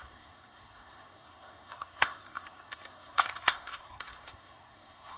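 An Intel processor being seated in an LGA1155 socket and the socket's metal load plate and retention lever clamped down. It gives a few sharp clicks about two seconds in and a quick cluster of clicks and snaps around three and a half to four and a half seconds.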